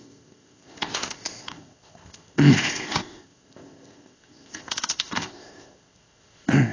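Socket ratchet clicking in four short runs of rapid clicks, about every two seconds, as the nut on a GeoLock foundation wall-anchor rod is tightened against its steel wall plate. Two of the runs open with a brief falling creak.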